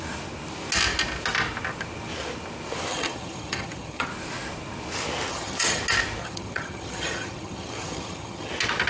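A plastic set square and a marker tapping and clicking against a glass writing board while a shape is drawn. Scattered sharp knocks come a little over half a second in and again about five and a half seconds in, with a quick run of clicks near the end, over a quiet room background.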